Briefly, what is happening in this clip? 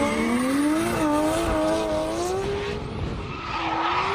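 Nissan RB26 straight-six engine of a 1000 hp BMW M3 drift car revving hard, rising and falling repeatedly through a drift, with tyres screeching as they spin.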